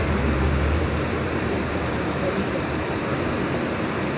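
Steady, fairly loud background noise of a crowded room, with no distinct words. A low hum under it drops away about a second in.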